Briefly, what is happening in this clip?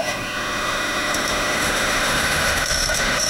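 Electric hand mixer whipping egg and sugar in a glass bowl.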